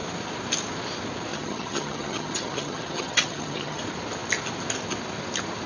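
A person eating rice and chicken curry by hand: faint chewing and mouth sounds, with scattered small irregular clicks over a steady hiss, the sharpest click about three seconds in.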